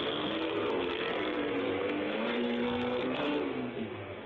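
Fiat 500's engine revving hard, its pitch rising and falling again and again. It eases off about three and a half seconds in and picks up again near the end.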